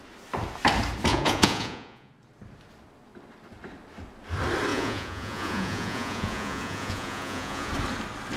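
A hand tool drawn along the edge of a panel, cleaning off the excess edge-banding tape: a few knocks and clatters about half a second in, then a steady scraping along the edge for about four seconds, ending in a knock.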